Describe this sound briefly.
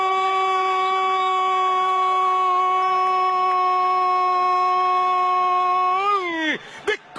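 Football commentator's drawn-out "gol" cry, one long shout.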